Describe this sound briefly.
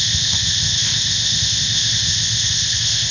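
A chorus of insects buzzing steadily in a high-pitched drone that holds without a break.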